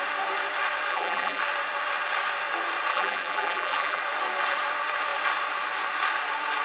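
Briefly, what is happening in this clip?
An old acoustic-era 78 rpm shellac record plays back through a large gramophone horn. Its steady surface hiss and crackle are the loudest part, with faint low singing and accompaniment underneath.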